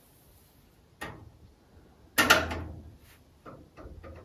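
Handling knocks on a steel workshop cabinet as its door hinge screws are being fitted: a faint click about a second in, a single metallic clunk with a short ringing tail a little over two seconds in, then a few faint taps near the end.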